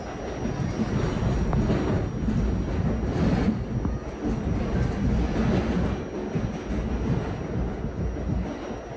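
R68-series New York City subway train running through a tunnel, heard from inside the front car: a loud, dense rumble of wheels on rail with clickety-clack over the rail joints. It eases slightly near the end as the train pulls into a station.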